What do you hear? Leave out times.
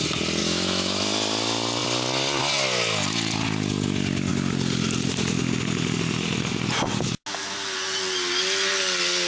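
Small dirt bike engine revving as it rides by, its pitch rising and falling with each pass.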